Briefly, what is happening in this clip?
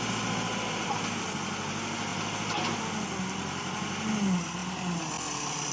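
Backhoe loader engine running steadily.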